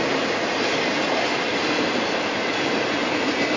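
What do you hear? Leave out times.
Intermodal freight train's double-stack container cars and trailer-carrying flatcars rolling past close by: a loud, steady rolling noise of steel wheels on rail.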